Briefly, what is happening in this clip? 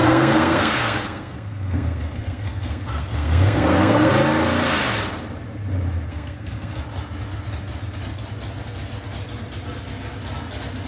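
503 hp 396 ci small-block Chevy marine engine running on an engine dyno.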